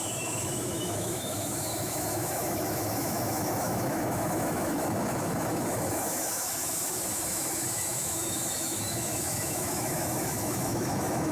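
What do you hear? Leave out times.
Jet dragster's turbine engine running while the car stands still: a loud, steady rush with a high whine that rises and falls several times.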